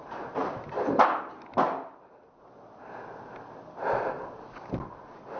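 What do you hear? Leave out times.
Heavy breathing and scuffing footsteps of a paintball player moving about.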